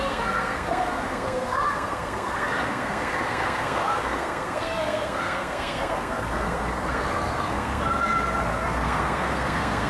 Novara, Italy - playing chidren
children playing in a closeby schoolyard.